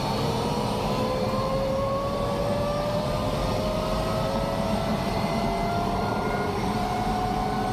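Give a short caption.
Turbine helicopter engine starting, heard from inside the cockpit: whine tones climb steadily in pitch.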